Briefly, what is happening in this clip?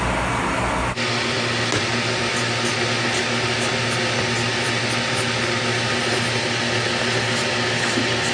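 Felt-tip marker squeaking and scratching on paper in many short strokes as letters are written, over a steady low hum and hiss.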